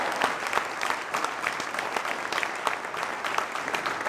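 Audience applauding: many hands clapping at once in a dense, even patter.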